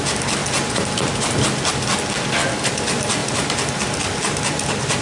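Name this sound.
felting needle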